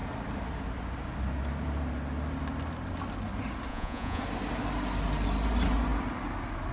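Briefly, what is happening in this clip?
Road traffic in the street: a steady low rumble.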